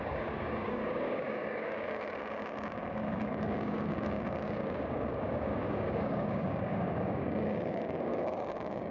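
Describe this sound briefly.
Avro Vulcan's four Rolls-Royce Olympus turbojets at takeoff power as the delta-wing bomber makes its takeoff run and climbs away: a loud, steady jet roar with a thin steady tone running through it.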